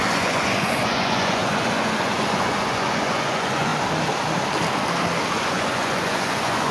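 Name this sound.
stream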